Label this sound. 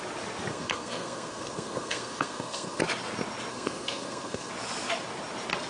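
ticking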